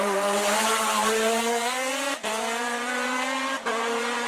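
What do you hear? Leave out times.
Race cars on a hill climb at full throttle.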